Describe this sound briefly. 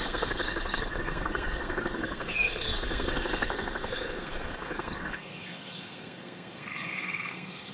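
A chorus of birds singing, many short chirps and whistles overlapping, over a steady high-pitched hum.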